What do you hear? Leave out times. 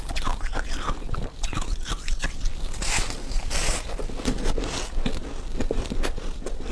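Close-miked chewing and crunching of foam ice: a dense, continuous crackle of ice breaking between the teeth.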